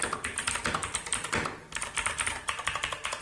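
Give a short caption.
Fast two-handed typing on an E-Dra EK387 Pro mechanical keyboard with Outemu blue switches and PBT double-shot keycaps: a dense, continuous stream of clicky keystrokes with a fairly solid sound.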